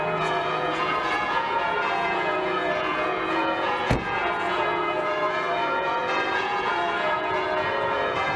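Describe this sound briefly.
Bristol Cathedral's ring of church bells pealing in change ringing, a continuous run of overlapping strikes falling down the scale again and again.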